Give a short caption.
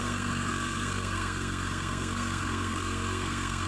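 Small snowmobile's engine running at a steady speed while under way, a constant drone with no change in pitch.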